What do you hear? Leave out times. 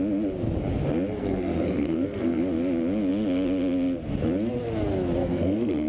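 KTM motocross bike's engine heard up close from the rider's helmet, revving hard. Its pitch climbs and drops again and again as it accelerates, shifts and backs off through the corners.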